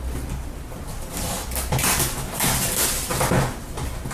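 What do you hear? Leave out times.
A trading-card box and its wrapped packs being opened and handled by hand: crinkly rustling and tearing of wrapper and cardboard in irregular spells.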